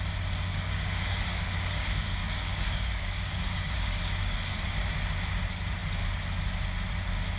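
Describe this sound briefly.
Car driving at road speed: a steady engine drone under road and wind noise.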